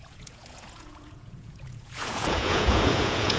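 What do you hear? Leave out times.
Large fish caught in a cast net splashing in shallow water at the bank.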